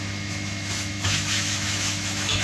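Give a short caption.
Scrubbing a tiled bathroom floor and the base of a toilet by hand with a cleaning pad: quick, irregular rubbing strokes. A steady low hum runs underneath.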